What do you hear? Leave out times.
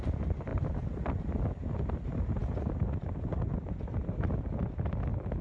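NYC subway train running steadily at speed, heard from inside the moving car: a loud steady rumble of wheels on rail with rushing wind noise and many short sharp clicks and clacks.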